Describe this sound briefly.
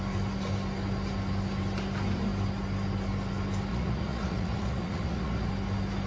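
A steady low hum, with a few light scrapes of a spatula stirring in a frying pan.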